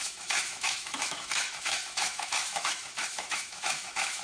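Hand-twisted pepper mill grinding black peppercorns: a rasping crunch with each twist, repeated about three times a second.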